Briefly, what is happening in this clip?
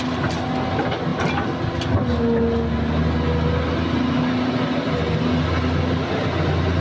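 Kobelco SK200 excavator's diesel engine running steadily under hydraulic load while it loads a dump truck.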